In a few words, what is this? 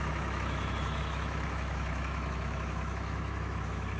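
tractor engine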